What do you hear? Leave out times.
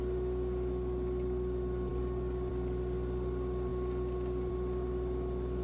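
Compact diesel tractor engine running steadily at constant throttle while pulling a box blade over gravel, with a steady hum over the engine note.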